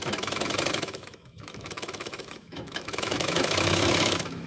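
Brother umbrella sewing machine running, its rotary hook spinning with a rapid, even clatter. It runs in three spells with brief stops about a second and a half and nearly three seconds in; the last spell is the loudest and stops shortly before the end.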